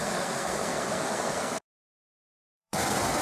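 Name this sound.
waterfall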